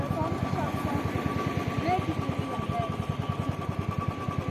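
Single-cylinder Royal Enfield motorcycle engine idling with an even, quick thump, with people's voices over it. The sound drops out briefly just before the end.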